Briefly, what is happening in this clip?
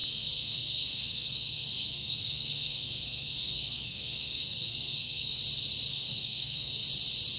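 Steady chorus of insects: a continuous high-pitched drone with no breaks.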